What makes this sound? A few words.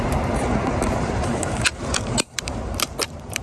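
footsteps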